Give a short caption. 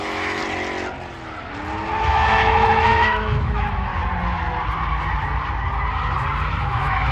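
A drifting car's tyres squealing in long slides while its engine revs rise and fall. There are short let-ups between slides.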